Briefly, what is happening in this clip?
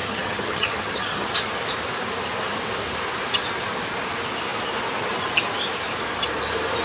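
Steady, high, finely pulsing insect trill, with several short runs of quick, high, descending chirps over it.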